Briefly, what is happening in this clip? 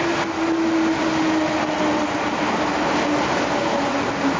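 Class 8100 DART electric multiple unit passing close by, its steady running noise carrying a whine that slowly falls in pitch.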